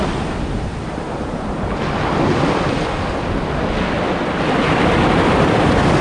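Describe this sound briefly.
Sea surf breaking and washing up a sandy beach, swelling and ebbing in slow surges.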